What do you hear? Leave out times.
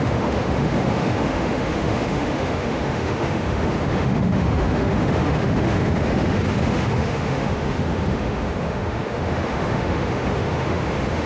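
Sea surf breaking over rocks and washing through rock pools.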